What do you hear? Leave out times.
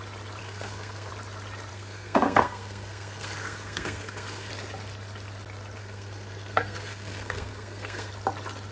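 Chicken karahi sizzling as it fries in an aluminium karahi while a wooden spoon stirs it, with a steady low hum underneath.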